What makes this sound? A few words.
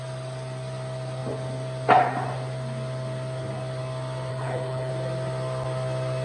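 mitre saw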